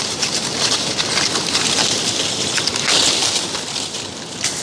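Leafy branches of an ackee tree rustling and shaking as someone climbs in it picking pods, with a louder burst of rustling about three seconds in and a few sharp clicks of twigs or stems.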